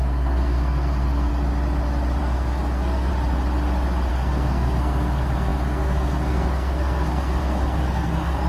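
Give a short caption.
Hino FG8J dump truck's diesel engine running with a steady low drone, powering the hydraulic hoist as the loaded tipper body is raised to dump sand.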